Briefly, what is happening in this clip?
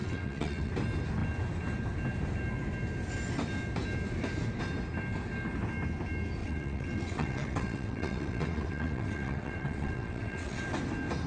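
Covered grain hopper cars of a long freight train rolling past: a steady rumble of steel wheels on the rails, with scattered clicks as wheels cross rail joints and a steady high-pitched whine running over it.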